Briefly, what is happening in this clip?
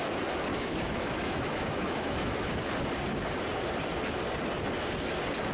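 Steam locomotive 621 hauling a five-carriage train up a steep 1 in 45 grade, heard from an open carriage window: a continuous loud rush of exhaust, wheels clattering on the rails and wind across the microphone.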